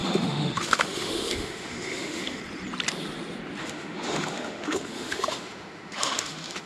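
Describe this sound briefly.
A hooked fish splashing and thrashing at the surface while a spinning reel is wound in, with irregular water sloshes and small mechanical clicks from the reel.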